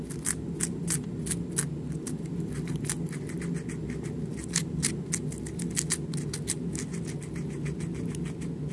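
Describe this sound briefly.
Guinea pig chewing green leaf lettuce close up.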